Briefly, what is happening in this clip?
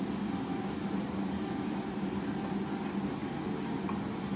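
Steady low mechanical hum of a running motor, with a few faint clicks and taps as sauce bottles are handled and a spatula works in the pan.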